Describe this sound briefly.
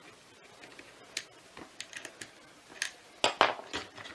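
Hard plastic parts of a Shark cordless-vacuum power nozzle being handled and worked by hand.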